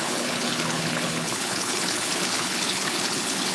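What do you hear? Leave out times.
Hot oil sizzling steadily as food deep-fries. The hiss shifts abruptly in level and tone a few times.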